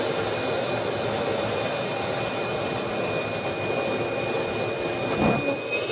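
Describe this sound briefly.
Vacuum cleaner running steadily with a high whistle of rushing air. Its sound shifts several times as T-shirts are drawn into the nozzle and choke the airflow.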